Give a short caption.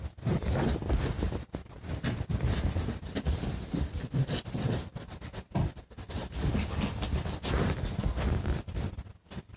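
A dog moving close to the microphone.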